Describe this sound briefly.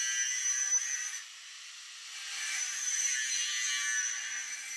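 Angle grinder cutting steel square tubing.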